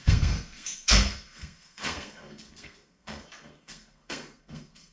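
Knocks and clicks of a Burley Travoy bike trailer's arm being hitched onto a Brompton folding bicycle's seatpost. Two heavy clunks in the first second or so, then lighter clicks and taps as the hitch is seated.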